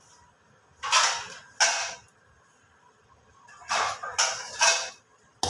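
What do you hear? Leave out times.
A spatula scooping biryani rice out of a cooking pot and onto a serving platter. A few light taps come first.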